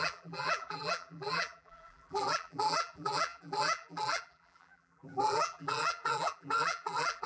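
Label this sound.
game call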